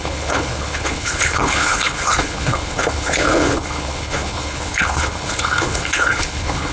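Close-miked eating sounds: a ripe banana being peeled by hand, with scattered small clicks, smacks and soft tearing of the peel, and a bite into the banana near the end.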